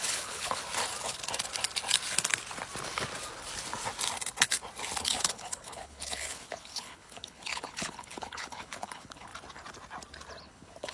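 A dog digging in loose garden soil among leafy plants to work a radish out of the ground. Dirt scrapes and crumbles in a fast, irregular patter of small clicks, which thins out near the end.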